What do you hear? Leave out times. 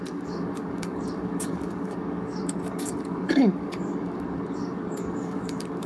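Cooked crab being pulled apart by hand: scattered small clicks and cracks of shell over a steady low hum.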